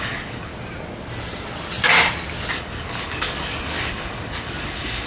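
Tableware handled by toddlers eating at a table: one sharp clack about two seconds in, then a couple of lighter clicks, from a plastic lid, chopsticks and bowls.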